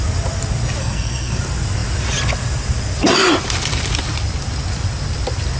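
A macaque gives one short, harsh, grunt-like call about three seconds in, over a steady low rumble and faint rustling.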